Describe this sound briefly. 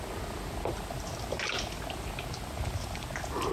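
Lathered, soapy hands rubbing and wringing together close to the microphone.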